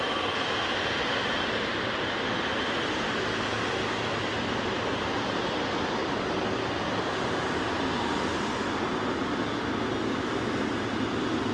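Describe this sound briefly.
Boeing 777-300ER's GE90 turbofan engines running at taxi power, a steady rushing hum.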